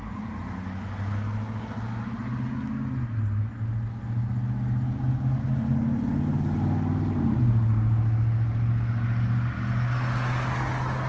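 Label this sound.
car horn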